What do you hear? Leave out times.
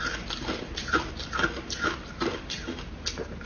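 Chunks of hard crushed ice being bitten and chewed.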